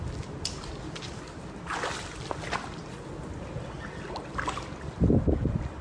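Hooked jack pike splashing at the water surface as it is drawn in and netted, with a cluster of louder low thumps a little before the end.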